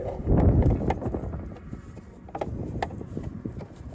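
Plastic cover panel under a car's glovebox being handled and fitted back on: a loud rustling scrape about half a second in, then a few sharp plastic clicks as it is pushed into place.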